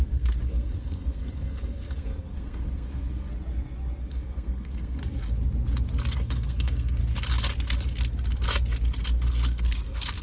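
Chewing and crunching of a hard, crispy-topped Alani Nu Fit Snacks cookie dough protein bar, with a granola-like crunch; the crunching grows busier from about five and a half seconds in. A steady low rumble from the car runs underneath.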